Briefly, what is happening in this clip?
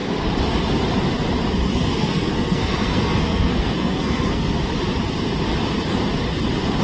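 Heavy surf breaking and churning over rocks close offshore, a continuous roar of rough sea. The swell is stirred up by a passing typhoon.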